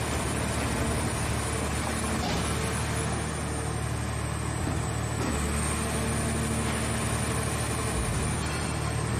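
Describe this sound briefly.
Gasoline engine of a mobile car-scrap baler running steadily under load, driving the hydraulic press as its lids open and close.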